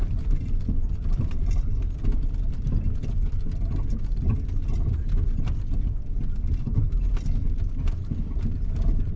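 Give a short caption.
1996 Ford F-150 pickup driving on a snowy trail, heard from inside the cab: a steady low engine and drivetrain rumble, with scattered light clicks and knocks.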